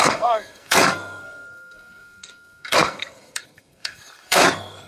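Mortar firing: four sharp blasts in a few seconds, the second followed by a thin ringing tone that fades over about two seconds.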